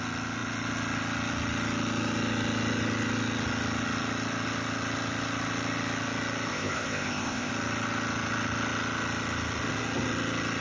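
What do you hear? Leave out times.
Bohm HB14 twin-cylinder Stirling engine running fast and steady on its burner, with an even, sewing-machine-like mechanical running sound.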